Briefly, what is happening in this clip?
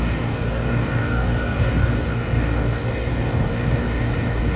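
Trane XB13 heat pump outdoor unit, with a Climatuff reciprocating compressor, starting up in cooling mode.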